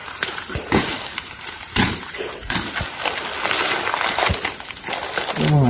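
Footsteps crunching and brushing through dry leaves and undergrowth, with scattered sharp snaps and crackles of twigs, the loudest about one and a half seconds in. A voice comes in near the end.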